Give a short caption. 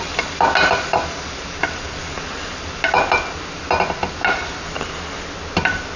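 A utensil clinking and scraping against a pan and a glass bowl in quick, irregular taps, each ringing briefly, as browned chicken and sausage pieces are moved into the bowl.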